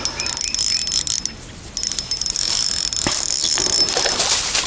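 Spinning reel being cranked to bring in a hooked trout: a fast run of mechanical clicking and whirring that stops briefly about one and a half seconds in, then resumes.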